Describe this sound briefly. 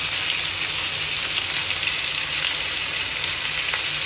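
Marinated rohu fish steaks sizzling as they shallow-fry in hot oil on a flat iron pan.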